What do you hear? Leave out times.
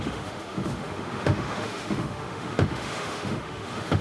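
Heavy rain pouring down, with wind buffeting the microphone.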